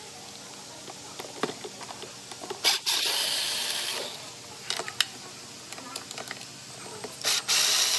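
Sharp clicks and knocks of hand tools at work, with two long hissing bursts: one about three seconds in and one near the end, each lasting over a second. A faint steady hum runs underneath.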